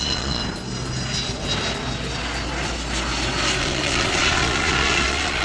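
Beriev Be-200ES amphibious jet flying past low, its twin turbofan engines making a steady jet noise over a low rumble. A thin high whine fades out over the first second or two.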